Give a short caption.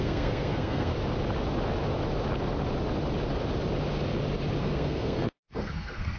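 Small boat running at speed: a steady rush of wind on the microphone and water along the hull over the outboard motor's running.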